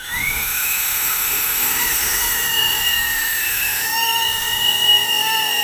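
Small electric RC helicopter (XK K200 fixed-pitch mechanics) flying: a steady high-pitched motor and rotor whine that rises in pitch just at the start as it spools up, then wavers slightly with throttle as it lifts off and hovers.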